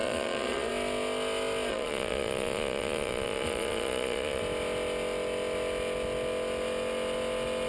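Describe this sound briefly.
Chevrolet Silverado's 5.3-litre V8, with long-tube headers and dual exhaust, at wide-open throttle on a drag run, its pitch climbing through two upshifts.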